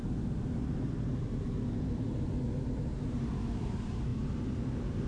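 Hot air balloon's propane burner firing with a loud, steady roar.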